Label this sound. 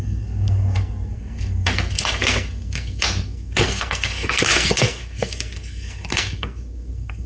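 plastic bag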